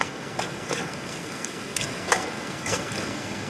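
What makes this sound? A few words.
spatula on wok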